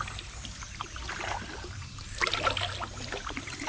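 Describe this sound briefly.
Kayak being paddled through slow river water.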